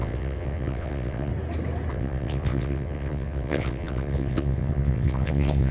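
Steady low drone of a boat engine over an even wash of river water and wind, with a few sharp little clicks scattered through the second half.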